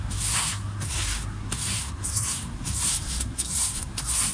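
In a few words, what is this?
paintbrush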